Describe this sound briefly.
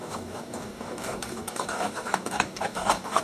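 Wire whisk clicking and scraping rapidly against a stainless steel bowl as thick, boiled-down maple syrup, cooled to 175 degrees, is beaten until it lightens for maple candy.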